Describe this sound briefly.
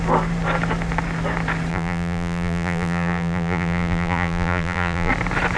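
A car driving on a night road.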